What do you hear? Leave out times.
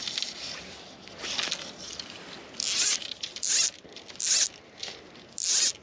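Fly line being stripped in by hand through the rod guides.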